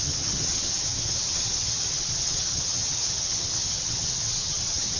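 Wind blowing ahead of an approaching thunderstorm. It buffets the microphone as an uneven low rumble under a steady high hiss.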